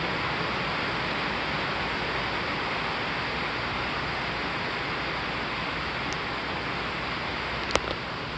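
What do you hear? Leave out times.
Steady rushing hiss of an approaching night thunderstorm, with a few short sharp ticks.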